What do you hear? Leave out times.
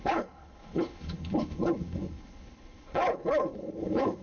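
Dog barking: about eight single barks in two groups of four.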